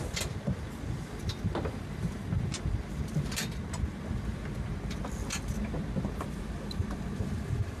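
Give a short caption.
Sounds aboard a sailing yacht under way: a steady low rumble, with scattered sharp clicks and knocks from deck hardware as the crew works the lines.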